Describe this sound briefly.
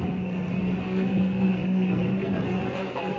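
A Toyota 4x4's engine running steadily as it drives over a rough dirt road, with scattered knocks and rattles from the bumps.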